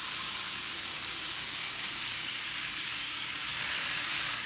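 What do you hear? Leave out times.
HO-scale Thomas model locomotive running around the track with its electric motor whirring and the cars' wheels rolling on the rails, a steady mechanical rush.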